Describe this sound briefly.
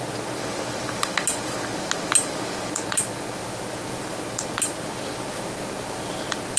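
Buttons on an SJ8000 action camera being pressed to step through its settings menu.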